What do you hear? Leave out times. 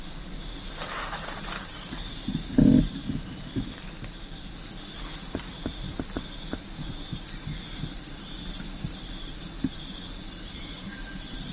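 Steady high-pitched chorus of forest insects, a continuous shrill drone. A few dull thumps and rustles break in.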